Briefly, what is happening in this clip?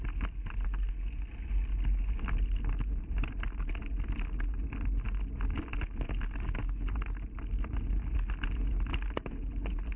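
Bicycle ridden fast along a dirt forest singletrack, heard from a camera mounted on the bike: wind rumbling on the microphone and the continuous rattling and clicking of the bike over the rough trail.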